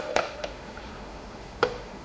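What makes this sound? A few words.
knife scraping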